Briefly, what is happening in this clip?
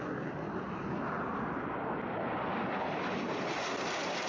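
Jet engine roar of a low-flying military jet passing close, loud throughout and swelling again later on.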